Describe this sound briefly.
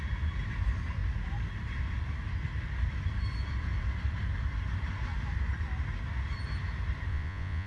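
BNSF freight cars rolling past on the rails.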